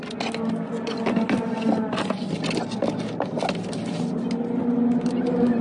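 Handling a glass screen protector and its paper wrapping: rustling with a few sharp taps and clicks, two around one and a half seconds in and two more around three seconds in.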